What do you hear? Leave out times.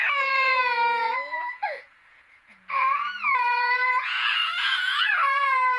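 A toddler crying in three long wails with short catches of breath between.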